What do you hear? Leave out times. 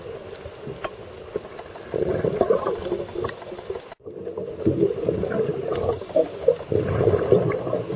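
Scuba regulator exhaust bubbles heard underwater.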